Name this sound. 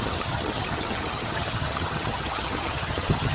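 waterfall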